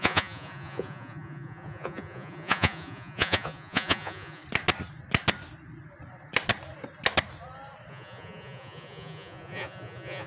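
Pneumatic nail gun firing nails into MDF board: about eight sharp cracks, most as quick double snaps, at an uneven pace of roughly one a second, stopping about three-quarters of the way through.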